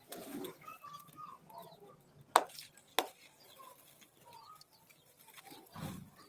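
Dry red dirt clumps crunching and crumbling in the hands, with gritty rushes as the dirt pours back onto the pile. Two sharp snaps come a bit over two seconds in, the second about half a second after the first.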